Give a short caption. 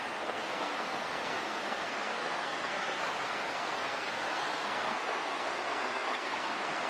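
A mountain stream rushing over rocks: a steady, unbroken rush of white water.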